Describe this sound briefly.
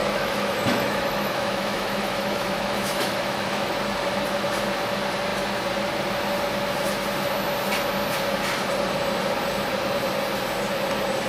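Steady machine hum from a powered-up CNC milling machine, with a constant mid-pitched tone and a lower one under it, and a few faint light clicks scattered through.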